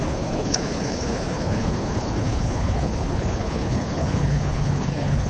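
Steady rush of creek water running over rapids. A faint low hum comes in about halfway through.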